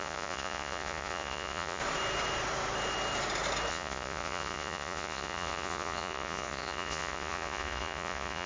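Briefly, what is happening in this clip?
Hitachi 245 hydraulic excavator's diesel engine running under working load.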